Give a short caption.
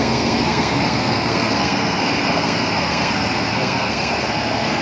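Hino FM1J diesel truck towing a loaded LPG tanker semi-trailer, its engine running as it drives slowly past and away, the sound fading gradually.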